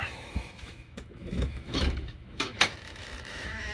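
Footsteps and a few sharp knocks and clicks, then a door opened near the end, with a faint creak.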